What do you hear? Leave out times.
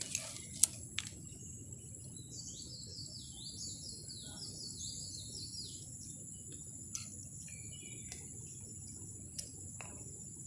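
Steady high drone of insects.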